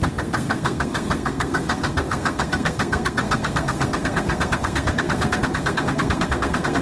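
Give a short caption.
Miniature steam locomotive pulling away.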